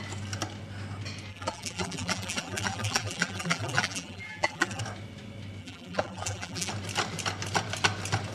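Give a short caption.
Wire balloon whisk beating thick cake batter in a glass bowl by hand, the wires clicking and scraping rapidly against the glass as the flour is worked into the wet mix. The whisking runs on steadily.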